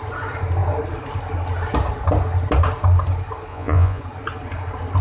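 Wet squishing of spiced eggplant pieces and small fish being mixed together by hand in a cooking pan, with a few sharp knocks against the pan.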